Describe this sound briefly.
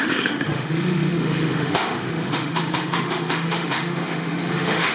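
Large hand shears snipping galvanized iron sheet in a run of sharp metallic clicks, over a steady motor drone.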